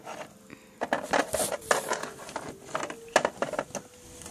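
Small plastic toys and toy accessories being handled and set down on a wooden surface: a run of light clicks and clatters.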